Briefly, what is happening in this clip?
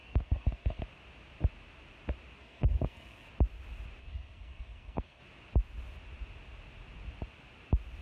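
Scattered sharp knocks and taps at irregular intervals, some with a dull low thud, over a steady faint hiss.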